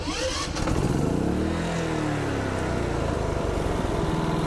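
Westinghouse iGen4500DF dual-fuel inverter generator, running on propane, started by remote: after a click its engine catches about a second in, rises in pitch, drops back, and settles into steady running.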